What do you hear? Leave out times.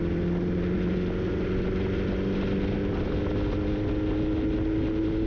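BMW S 1000 R's inline four-cylinder engine running under way, its pitch climbing slowly as the bike accelerates.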